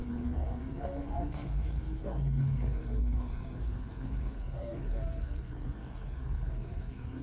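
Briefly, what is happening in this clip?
A steady, unbroken high-pitched whine or trill.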